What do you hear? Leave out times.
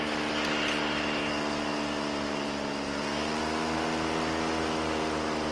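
Small light-aircraft engine running in flight, heard with a rush of wind.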